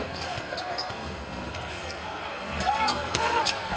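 Basketball game sounds on a hardwood court: a ball bouncing and sneakers squeaking, over a steady arena crowd murmur. The squeaks and sharp ticks come thicker in the last second or so as the play moves toward the basket.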